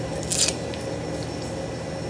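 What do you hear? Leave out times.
Knife paring the peel off a ripe mango.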